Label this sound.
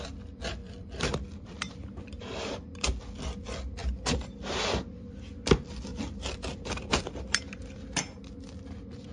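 pizza crust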